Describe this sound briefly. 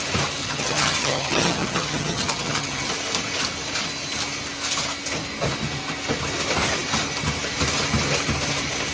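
Dual-shaft shredder tearing up whole refrigerator and freezer cabinets: a continuous machine hum under dense cracking and crunching, with louder knocks now and then.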